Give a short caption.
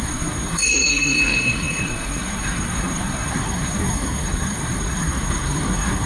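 NS SGM Sprinter electric train running, a steady low rumble heard inside the driver's cab.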